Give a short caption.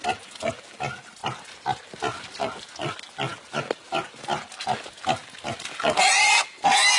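Pig squealing in distress as dogs attack it.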